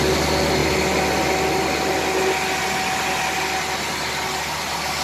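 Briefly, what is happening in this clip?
Cummins diesel engine of a 250 kVA generator set running at constant speed while carrying electrical load, about 79 A per phase on the panel, a steady loud drone.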